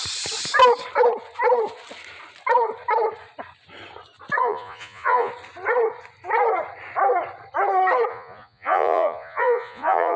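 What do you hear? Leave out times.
Coonhound barking treed.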